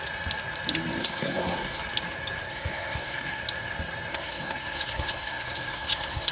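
Tap water running steadily into a sink and splashing over glass microscope slides as they are rinsed. This is the rinse that stops the alcohol decolorizer step of a Gram stain.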